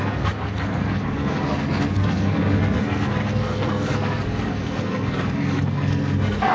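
Reversed musique concrète horror-film score: a low, layered drone with scattered clicks, shifting to a higher ringing tone near the end.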